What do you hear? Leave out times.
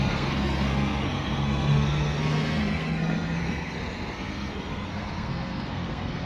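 Road traffic noise: a steady rush of car engines and tyres.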